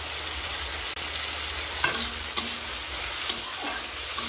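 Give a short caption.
Mixed vegetables sizzling in oil in a metal kadai, stirred with a metal spatula that repeatedly clicks and scrapes against the pan.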